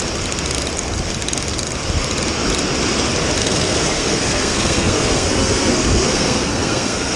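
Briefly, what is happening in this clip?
Surf breaking and washing over boulders, with wind buffeting the microphone.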